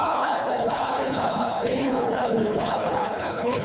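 A crowd of men chanting a Muharram nauha lament together, with short thumps about once a second, typical of matam chest-beating.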